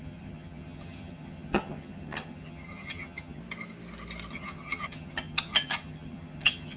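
A metal spoon stirring a thick mayonnaise sauce in a ceramic bowl and clinking against its sides: a couple of knocks about two seconds in, then a quick run of clinks in the last two seconds. A low steady hum sits underneath.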